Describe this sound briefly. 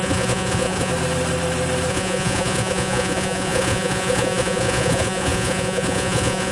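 Steady hum of running ship's deck machinery: a constant mid-pitched tone over a low drone, with no change in pitch or loudness.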